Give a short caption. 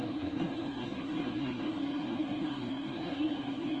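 JCB crawler excavator running under load, its engine and hydraulics giving a steady hum under a heavy rumble and rattle of steel tracks as it climbs onto a lowbed trailer.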